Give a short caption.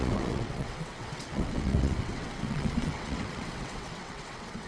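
Heavy rain falling steadily on a metal roof.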